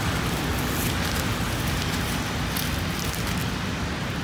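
Steady low outdoor rumble with a few faint rustles and crackles of dry leaf litter underfoot.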